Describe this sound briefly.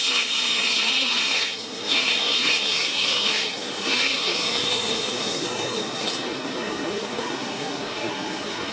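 Metal lathe parting off a brass workpiece.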